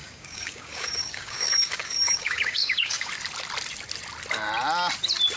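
Water splashing and trickling as goat intestines are washed by hand, with small irregular splashes and clicks. Birds chirp a few times in the background.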